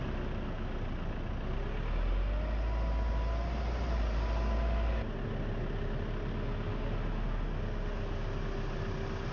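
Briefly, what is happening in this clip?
A car's engine and road noise as it drives slowly, the engine note rising and falling with speed and gear changes over a steady rumble.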